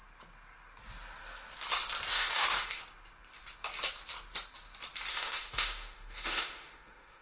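A trading-card pack's wrapper being torn open and crinkled, loudest about two seconds in, followed by softer rustles and taps as the stack of cards is handled.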